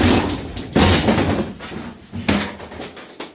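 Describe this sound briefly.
A string of irregular heavy bangs and cracks.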